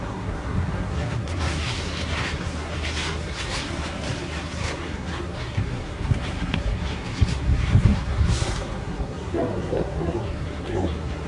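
A fabric garden flag rustling and a metal flag stand lightly scraping as the flag is slid onto the stand, over a steady low background hum.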